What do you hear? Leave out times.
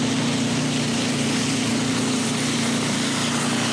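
Iveco pulling truck's V8 diesel engine held at full throttle, a loud steady drone at high revs as it drags the weight sled.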